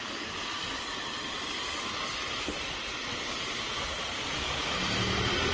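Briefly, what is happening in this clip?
A vehicle running.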